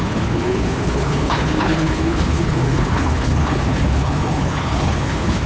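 Road traffic: a motor vehicle going past, its engine tone rising and then slowly falling over a steady low rumble.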